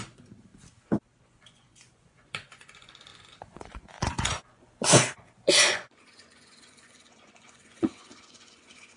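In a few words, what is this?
toothbrush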